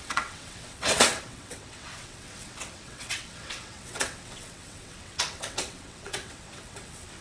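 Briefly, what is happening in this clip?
Scattered small metal clicks and taps as a screwdriver and a black wire are worked into a breaker terminal in an open electrical panel, over a steady hiss.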